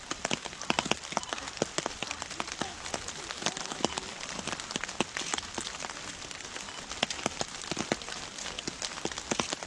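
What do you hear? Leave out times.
Rain falling, with many separate drops landing close to the microphone as dense, irregular sharp ticks over a steady hiss.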